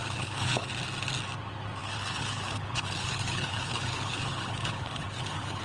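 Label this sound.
wood lathe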